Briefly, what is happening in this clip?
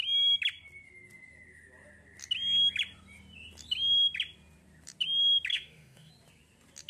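Caged ashy tailorbird calling.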